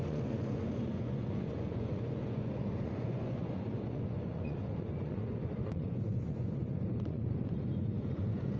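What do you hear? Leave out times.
Motorcycle and scooter engines in a convoy, running steadily as the riders slow and wait at a red light: an even low engine rumble with traffic around.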